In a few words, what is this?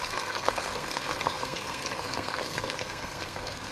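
frying food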